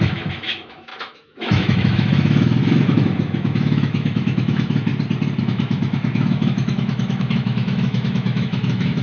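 Yamaha Vega R motorcycle's 150 cc single-cylinder four-stroke engine, fitted with an aftermarket krimpi exhaust, running with an even exhaust beat. It fades away briefly, then picks up again about one and a half seconds in and idles steadily.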